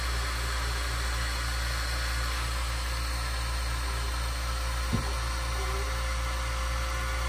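Steady low hum and hiss of background machine or room noise, with one faint click about five seconds in.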